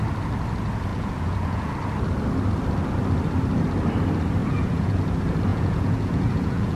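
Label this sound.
background rumble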